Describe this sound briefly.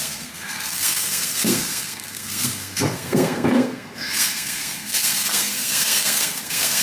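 Handling noise and rustling as someone moves about with the camera, with a few knocks and clatters.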